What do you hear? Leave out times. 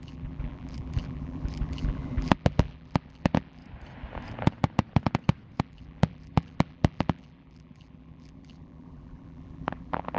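Aerial fireworks shells bursting at a distance.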